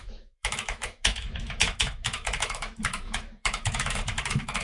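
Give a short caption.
Fast, continuous typing on a custom YMDK Wings mechanical keyboard with Akko Jelly Black linear switches and Akko Neon keycaps. The keys clack in dense quick runs, broken now and then by brief pauses.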